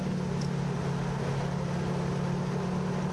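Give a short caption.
Car engine running under way, heard from inside the cabin with road and wind noise.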